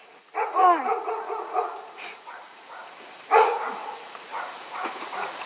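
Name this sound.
airsoft gun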